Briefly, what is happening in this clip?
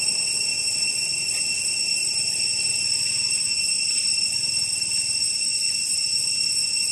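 Steady, high-pitched drone of an insect chorus that does not vary.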